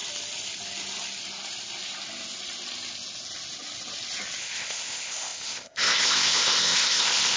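A steady hissing noise. It breaks off abruptly about five and a half seconds in and comes back louder and brighter.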